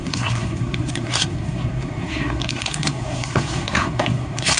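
Packaging being handled: foam packing inserts rubbing as they are pulled out of a cardboard box, then the anti-static bag holding the device crinkling, heard as irregular scratches and small clicks.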